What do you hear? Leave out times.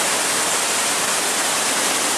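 Steady rushing of a waterfall splashing over rocks.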